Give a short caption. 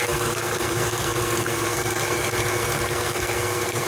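Tilt-head stand mixer with its paddle beater creaming butter and cream cheese, the motor and gears whining steadily.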